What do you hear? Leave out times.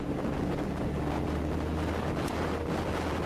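Kawasaki Z1000's inline-four engine running under way, its pitch drifting up and down with the throttle, heard from the moving motorcycle with heavy wind noise on the microphone.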